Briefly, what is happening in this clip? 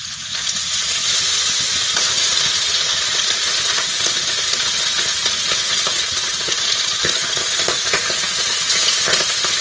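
Masala-coated whole fish shallow-frying in hot oil in a wide pan.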